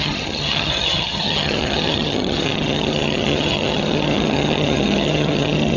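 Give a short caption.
Conventional fishing reel being cranked steadily, its gears whirring as it winds in line under the load of a hooked fish. Wind buffets the microphone.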